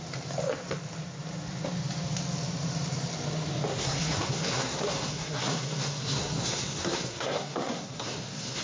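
Sliced beef sizzling as it is dry-fried with a little salt in an aluminium pot, stirred with a metal spoon that scrapes and clicks against the pot. The sizzle grows louder about three and a half seconds in, once the stirring starts.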